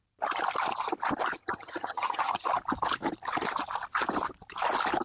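Diluted concrete stain being stirred in a plastic five-gallon bucket: irregular sloshing and splashing of the liquid, starting about half a second in.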